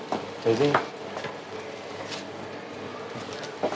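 Low room background with a short voiced utterance from a person about a second in, plus a couple of brief clicks.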